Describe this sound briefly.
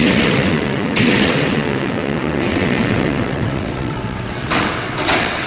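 Four sudden loud bangs on steel, echoing in a large metal shop.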